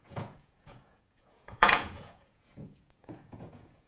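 Handling noises on a wooden workbench as cord is threaded through holes in a pine board: a few knocks and rubs of wood, the loudest knock about two seconds in.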